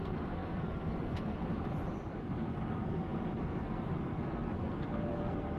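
Steady cabin noise of a Boeing 737-800 in flight: the even rush of its engines and the airflow, heard from inside the cabin.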